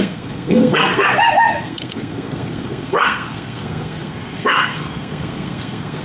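A dog barking several times: a bark at the start, a quick run of barks with a wavering, yelping whine about a second in, then single sharp barks at about three and at about four and a half seconds.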